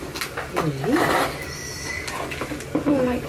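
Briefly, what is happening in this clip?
A delivered package being opened by hand: irregular rustles, rips and knocks of cardboard and packaging.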